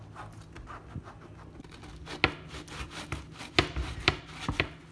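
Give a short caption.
A knife sawing back and forth through crusty flatbread on a wooden cutting board.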